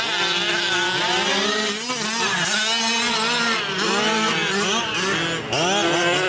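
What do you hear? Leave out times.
Several 1/5-scale gas RC trucks' small two-stroke engines buzzing together, their pitch rising and falling without pause as the throttles open and close around the track.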